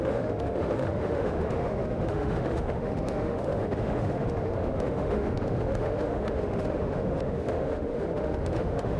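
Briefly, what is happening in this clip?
Loud, steady rush of wind and rain over a motorcycle-mounted camera riding fast through a downpour, with raindrops ticking on the camera housing and spray hissing off the wet road.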